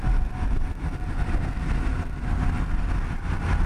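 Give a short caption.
Car cruising at highway speed, heard from inside the cabin: steady road, tyre and engine noise with a loud low rumble.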